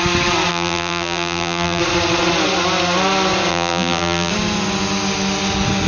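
Small quadcopter drone's propellers buzzing as it flies, the whine shifting up and down in pitch as its motors speed up and slow down, with a step up about two-thirds through.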